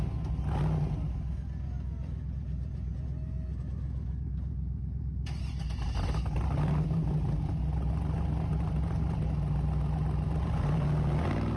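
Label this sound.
buggy engine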